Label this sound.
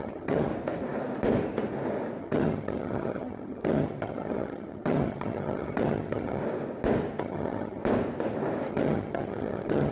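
fireworks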